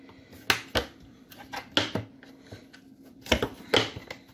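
Hard plastic parts of a white plastic shelf rack clacking and knocking as they are handled and pushed together during assembly: a handful of sharp clicks, scattered about a second apart, with a cluster of them near the end.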